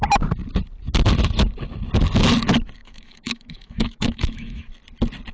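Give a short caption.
Handling noise from a small camera being moved and gripped by hand: a loud, irregular run of knocks and rubbing against the microphone.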